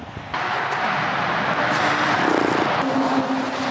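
Steady rushing noise of road traffic going by, with a low engine hum joining in about halfway through.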